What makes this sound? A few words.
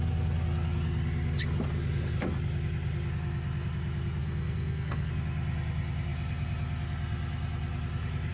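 truck engine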